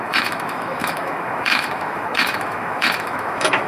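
Six sharp clicks, about one every two-thirds of a second, as a small model diesel engine's propeller is flicked over by hand without the engine firing.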